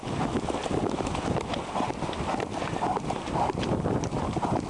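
Hoofbeats of a coloured cob cantering on a grass and dirt track, a fast, uneven run of thuds, with wind rushing over the microphone.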